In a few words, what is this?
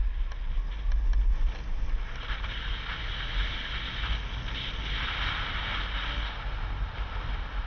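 skis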